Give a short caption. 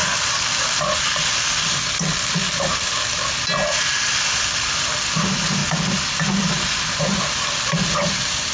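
Mung bean sprouts sizzling as they are stir-fried without oil in a nonstick wok, tossed with wooden chopsticks that tap and scrape against the pan.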